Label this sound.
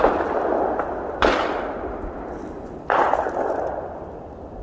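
shotgun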